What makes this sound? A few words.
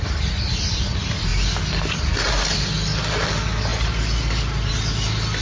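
background noise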